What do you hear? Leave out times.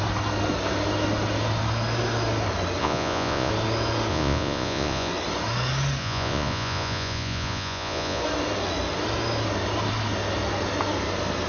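Jeep Wrangler JL engine running at low revs on an off-road trail.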